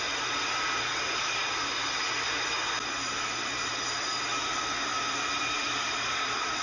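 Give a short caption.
Loud, steady turbine-engine whine over a hiss.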